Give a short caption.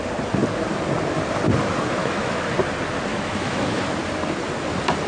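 Steady rush of sea surf with wind buffeting the microphone, broken by a few sharp knocks.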